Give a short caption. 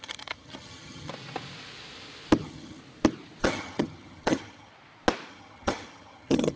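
Cutting Edge CE1000 multi-shot firework cake firing: over a dozen sharp bangs, several in quick succession.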